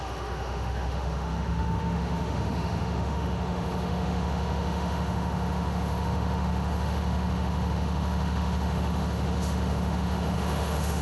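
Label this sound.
diesel locomotive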